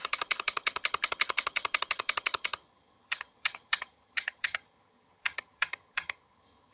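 Typing on a stock, gasket-mounted EPOMAKER x Feker Galaxy80 TKL mechanical keyboard with White Marble linear switches: a fast, even run of keystrokes for about three seconds, then slower, scattered single presses, speeding up again near the end.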